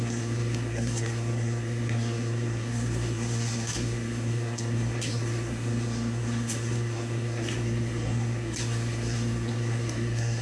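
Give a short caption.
Eating by hand: soft squishing of fingers working through rice and chicken on a plate, with scattered small clicks and chewing. Under it runs a steady low hum, the loudest thing heard.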